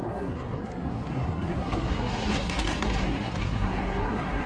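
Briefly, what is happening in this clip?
MacNeil tunnel car wash heard from inside the car: water spraying and cloth wash strips sweeping over the body and windshield, over the steady noise of the tunnel's equipment.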